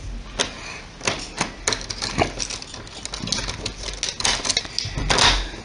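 A door handle and lock clicking and knocking irregularly as a back door is worked open, with the loudest knock about five seconds in.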